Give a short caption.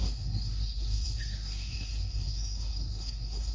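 Steady high-pitched insect drone.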